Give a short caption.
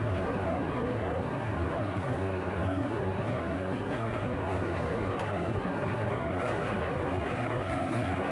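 Train rolling past: a steady rumble of steel wheels on rail.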